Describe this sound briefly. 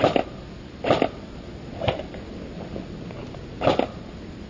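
Airsoft gun fired in single shots: about nine sharp pops in short groups of two or three.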